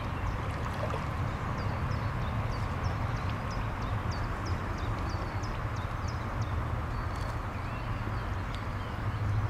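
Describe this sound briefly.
Outdoor waterside ambience.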